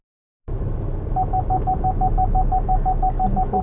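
Car parking sensors beeping rapidly, about six short same-pitched beeps a second, starting about one and a half seconds in, over a low engine and road hum: the warning that an obstacle is very close alongside. A brief cut to silence comes just before.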